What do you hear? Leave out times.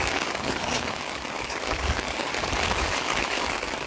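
Heavy rain falling steadily, a dense patter of drops with sharp ticks of individual drops striking a surface.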